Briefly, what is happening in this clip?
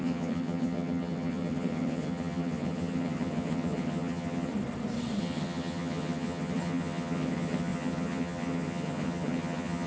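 MaK 450 C diesel shunting locomotive approaching with its train, its engine running with a steady drone that grows louder as it draws near.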